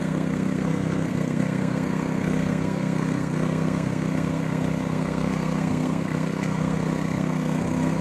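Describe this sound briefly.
Alap 7.5 hp power weeder's engine running steadily while its rotary tines till the soil.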